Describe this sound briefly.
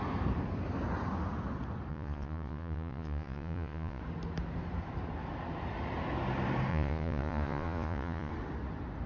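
City street traffic.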